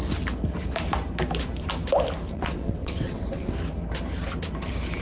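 Wet cake batter squelching as a silicone spatula stirs it around a stainless steel mixing bowl, with scattered soft clicks and one louder knock about two seconds in.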